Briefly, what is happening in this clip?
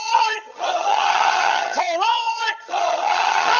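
Drill instructors yelling at recruits in short, harsh bursts, with several voices shouting at once at times.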